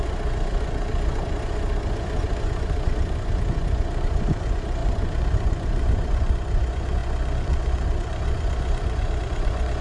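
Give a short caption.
A car driving slowly along a dirt road: a steady low rumble of engine and tyres.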